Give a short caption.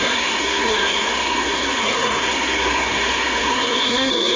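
Electric meat slicer running, its motor and spinning circular blade giving a steady whine while a ribeye is pushed through the blade in thin slices.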